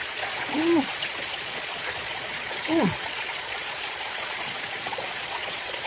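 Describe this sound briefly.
Shallow mountain stream running steadily over rocks.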